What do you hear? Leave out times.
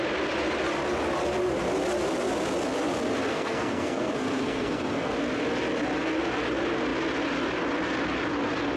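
A field of dirt late model race cars racing on a dirt oval, their V8 engines running hard in a continuous drone that swells as cars pass.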